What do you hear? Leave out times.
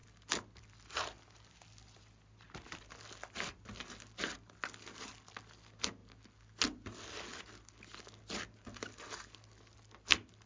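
Thick clay-mixed slime studded with foam beads being stretched, folded and pressed by hand: irregular sticky crackling and tearing, with a few sharp snaps.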